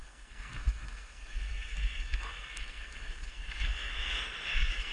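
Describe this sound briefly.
Downhill mountain bike descending a dirt singletrack. Wind buffets the microphone with a heavy low rumble.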